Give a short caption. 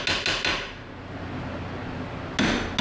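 Hammer blows on metal up behind a car's front wheel, knocking a stuck steering part loose.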